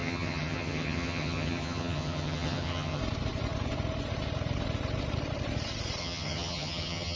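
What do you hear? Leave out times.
Homemade circular sawmill ripping a log lengthwise: a steady machine drone.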